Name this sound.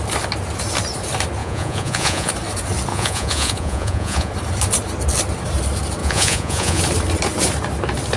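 paper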